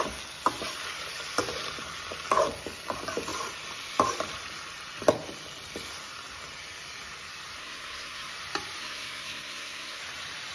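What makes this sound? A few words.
frying food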